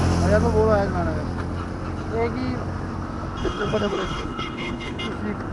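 A motorcycle engine idling steadily under traffic noise. About three and a half seconds in, a vehicle horn honks for under a second, then gives several short toots.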